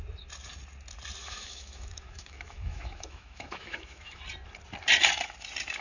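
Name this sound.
shovel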